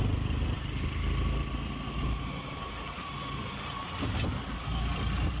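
Engine and road noise of a moving motor vehicle heard from inside it: a steady low drone with a faint steady whine above it.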